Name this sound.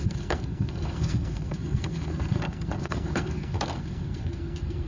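aircraft cabin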